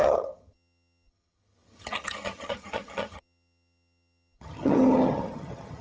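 Three short animal sound clips played one after another: a brief loud burst just after the start, a rapid sputtering rattle of about seven pulses a second about one and a half seconds in, then the loudest, rough sound lasting about a second and a half, about four and a half seconds in.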